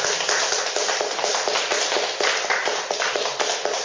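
Audience applauding: many hands clapping at once, starting suddenly and thinning out near the end.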